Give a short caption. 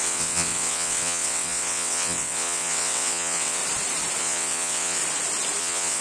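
Heavy rain falling as a steady downpour on a wet road and on the roof overhead.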